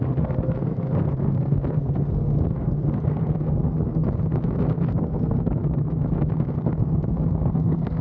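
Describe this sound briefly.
BMW S1000RR inline-four engine running at a steady cruising speed, its note holding nearly constant. Heavy wind noise buffets the camera's built-in microphone.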